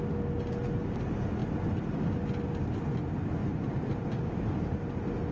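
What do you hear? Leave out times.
Steady roar of engine and airflow noise heard inside the cabin of an Airbus A321 descending on approach to land, with a faint steady hum that fades in and out.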